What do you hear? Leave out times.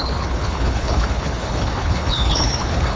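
Outdoor ambience: a steady low rush of background noise.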